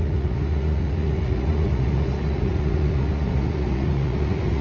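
Steady low hum and rumble of a ship's machinery, with a faint steady higher tone running through it.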